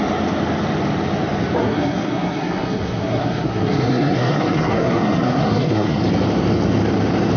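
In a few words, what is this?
engine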